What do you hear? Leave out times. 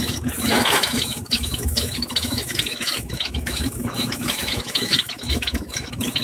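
Whirlpool Vantage top-load washer filling.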